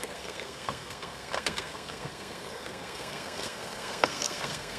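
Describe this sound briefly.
Kayak paddling on river water: a steady wash of water, broken by a few sharp splashes and knocks of paddles and hulls.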